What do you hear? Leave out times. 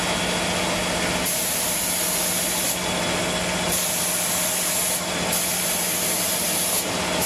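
Automatic spray-painting machine running with a steady mechanical hum.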